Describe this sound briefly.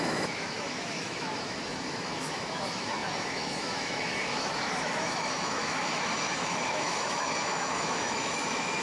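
Jet aircraft engines running on a flight line: a steady rushing noise with several high, steady turbine whines.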